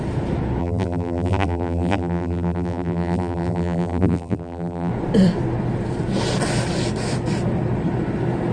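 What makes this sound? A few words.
background hum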